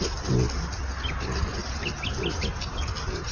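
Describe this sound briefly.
Wild boars grunting now and then and rooting through dry leaves as they forage. Over them, small birds give quick runs of high chirps.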